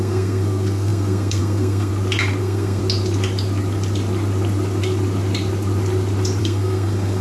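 Batter-coated chicken pieces deep-frying in hot ghee in a wok: a soft sizzle with scattered sharp crackles and pops, over a steady low hum.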